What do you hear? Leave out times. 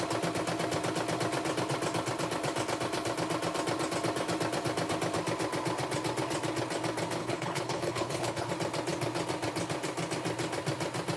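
CNY E960 computerized embroidery machine stitching a design: a steady motor hum under a rapid, even chatter of needle strokes.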